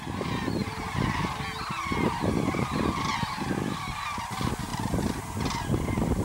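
Common cranes in large flocks calling, many trumpeting calls overlapping at once as they fly in to their roost, over a low, uneven rumble.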